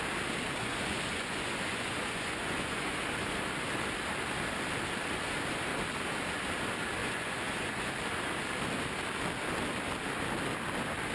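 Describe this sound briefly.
Steady rush of air over the onboard camera's microphone on a radio-controlled flying wing in flight, with a faint steady whine from its pusher propeller underneath.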